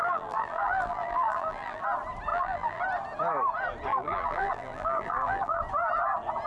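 Large flocks of snow geese calling in flight: a dense, continuous chorus of many short, overlapping honks.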